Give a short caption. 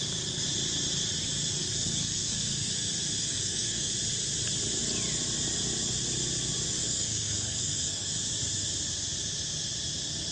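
Steady, unbroken high-pitched chorus of insects, with a few faint short chirps now and then.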